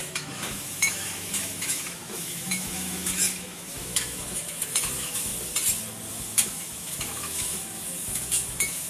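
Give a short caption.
Food sizzling on a hot steel teppanyaki griddle.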